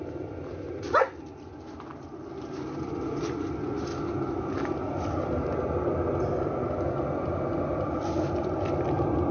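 Chinese diesel heater running, heard outdoors as a steady combustion and exhaust rumble that grows louder. A single short dog bark cuts through about a second in.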